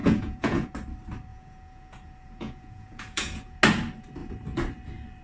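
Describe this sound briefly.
Irregular metallic knocks, scrapes and rattles of a refrigerator's sheet-metal back panel being pried loose with a hand tool, with a faint steady tone underneath.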